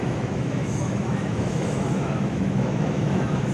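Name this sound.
subway train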